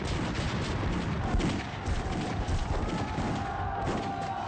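Battle gunfire: dense, overlapping volleys of rifle and machine-gun fire, sudden and loud from the first instant, with a faint high held tone underneath.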